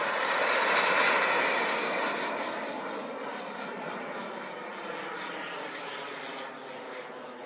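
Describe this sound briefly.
Radio-controlled model jet flying past overhead.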